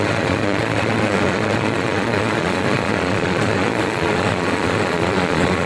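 BioPro 380 biodiesel processor running, its stirring motor and fan making a steady mechanical hum while it mixes methanol and catalyst into the oil in the main tank.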